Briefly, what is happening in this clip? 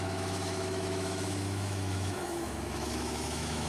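Straight-piped diesel engine of a Claas Axion tractor running steadily under load while pulling a cultivator. The drone changes pitch abruptly a few times.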